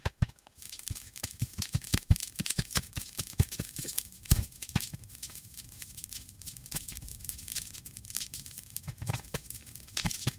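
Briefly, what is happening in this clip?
Clamshell post-hole digger jabbing and scraping into a hard clay layer: repeated crunching strikes and gritty scraping of soil.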